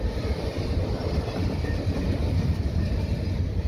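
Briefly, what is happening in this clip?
Double-stack container train of articulated well cars passing, its steel wheels rumbling steadily on the rails.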